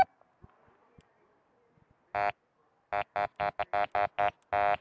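Metal detector giving its target tone as the search coil passes over dug soil: one short beep, then after a pause a run of short buzzy beeps, about four a second, the last ones longer. It is pinpointing a very small buried ferrous target.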